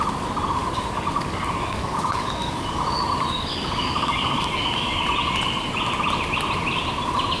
水上, 桃米里, Puli Township - in the woods
morning, in the woods, Bird sounds, Frogs chirping, Water droplets fall foliage
Zoom H2n MS+XY